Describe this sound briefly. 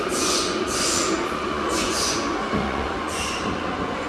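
Modernized Metrovagonmash 81-717/714 metro train running through a tunnel, heard from inside the passenger car.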